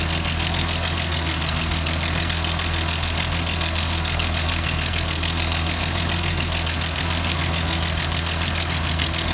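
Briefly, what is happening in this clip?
1989 BMW 325i's M20B25 inline-six idling steadily.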